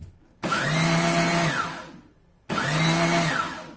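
Electric mixer-grinder blending ghevar batter of flour and cold water in two short pulses of a little over a second each. In each pulse the motor whines up to speed and winds back down.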